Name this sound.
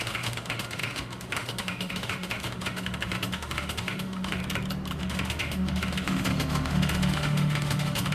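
mechanical keyboard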